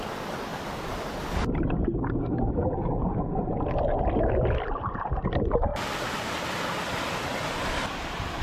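Waterfall pouring into a rock pool, a steady rush of water. About a second in it turns muffled and low, with bubbling, as heard from underwater, for about four seconds, then the full rush of the falls comes back.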